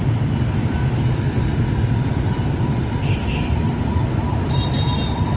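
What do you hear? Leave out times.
Steady low rumble of city street traffic. Over it a single steady high siren-like tone holds.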